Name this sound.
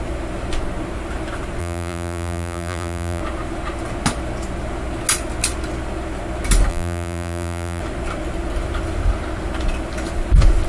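toy cars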